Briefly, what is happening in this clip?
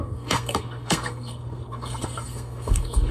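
Eating sounds at the table.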